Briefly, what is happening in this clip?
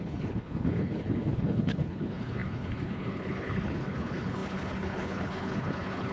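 A tractor engine running steadily.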